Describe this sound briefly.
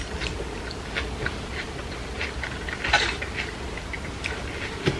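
Chewing of a mouthful of mixed salad leaves, heard close up as scattered soft crunches and small wet mouth clicks.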